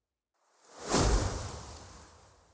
Magic Whoosh ( Air, Fire, Earth )
fireball, flyby, game-sound, magic, magical, magician, rpg, spell, swoosh, whoosh, wizard